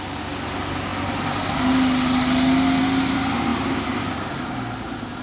Sound effects > Vehicles
final bus 5
Bus Sound captured on iphone 15 Pro.
bus, finland, hervanta